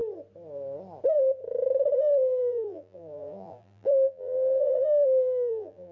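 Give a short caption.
White Barbary dove (ringneck dove, 'puter') cooing in full voice.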